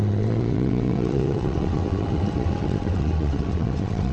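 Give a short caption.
Side-by-side UTV engine under way.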